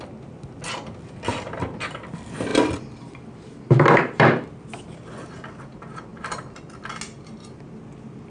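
Handling noises from taking off a push lawnmower's blade: scattered clicks and scrapes of a socket wrench on the blade bolt, with a wooden 2x4 block and the steel blade rubbing against the mower deck. Two loud clunks come about three and a half seconds in.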